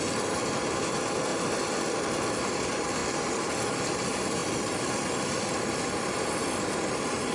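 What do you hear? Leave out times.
Brazing torch flame hissing steadily as it heats a copper refrigerant line joint at an air-conditioner condenser's brass service valve.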